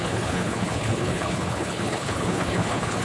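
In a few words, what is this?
boat engine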